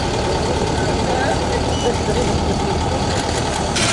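Diesel engine of a Caterpillar backhoe loader running steadily while the machine works, with people's voices over it.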